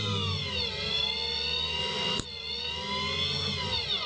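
CNC lathe cutting, its spindle drive whining steadily in several tones. The pitch falls about a second in and again near the end, as the spindle slows, with a sudden brief dropout about halfway through.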